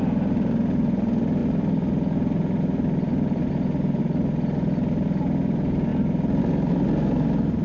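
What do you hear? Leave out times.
Briggs & Stratton LO206 single-cylinder four-stroke kart engine idling steadily, with no revving.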